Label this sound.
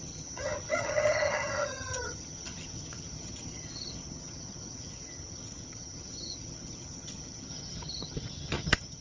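rooster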